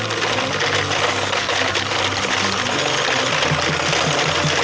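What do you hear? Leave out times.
Small radio-controlled Oshkosh truck's electric motor and gearbox running as it drives over rough dirt, a rapid mechanical rattle with clicking from the wheels and chassis.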